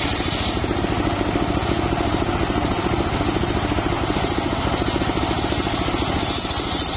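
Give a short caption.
Homemade engine-driven circular sawmill running steadily while a teak log is fed through its blade.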